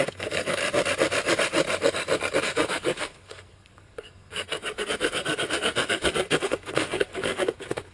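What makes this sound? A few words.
folding saw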